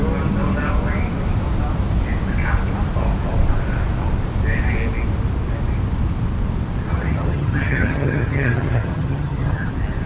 Gold Cup 2020 ... 600 odd and 600 evens pratices ... Memorial Out ... Olympus LS14 integral mics ... real time as such so gaps prior and during the events ...